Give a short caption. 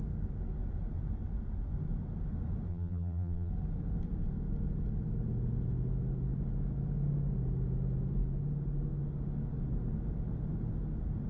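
Road and engine noise heard from inside a car cruising on a freeway.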